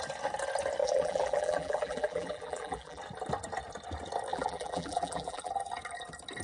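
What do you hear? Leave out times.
Rinse water poured off a pot of cranberries into a metal tea kettle, the lid held on as a strainer.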